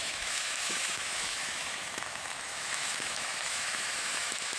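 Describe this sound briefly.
Meat searing in a cast-iron Dutch oven over a campfire: a steady frying sizzle with frequent sharp pops and crackles.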